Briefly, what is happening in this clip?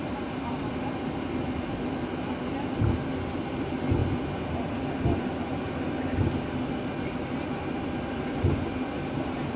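Steady Boeing 737 cockpit noise while taxiing: engines at idle with a constant hum over a rolling rumble.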